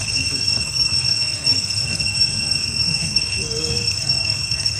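Steady outdoor background noise: a constant high-pitched drone over a low rumble, with no distinct monkey calls.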